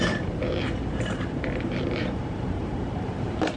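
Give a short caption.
Steady low rumble of room or microphone background noise.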